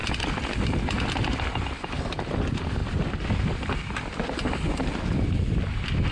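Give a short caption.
Mountain bike ridden down a dirt forest trail: tyres rolling over dirt and leaves, with frequent short rattles and knocks from the bike over bumps and roots, and wind rushing over the microphone.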